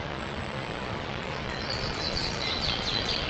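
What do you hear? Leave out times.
Steady rushing of a mountain river.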